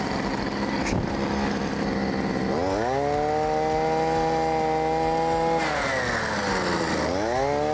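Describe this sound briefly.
Two-stroke Bosco brush cutter with a tiller attachment working soil, its engine revved up from idle and let back down several times.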